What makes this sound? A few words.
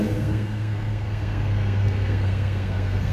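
car engine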